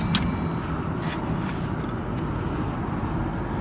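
Steady low road and engine rumble inside a moving car's cabin, with a couple of light clicks at the start.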